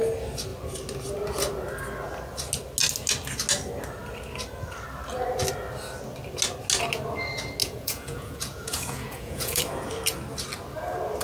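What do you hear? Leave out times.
Irregular sharp clicks and taps of small tools and tablet parts being handled: a screwdriver and plastic pry tool working on an opened tablet, its parts knocking against each other and the mat.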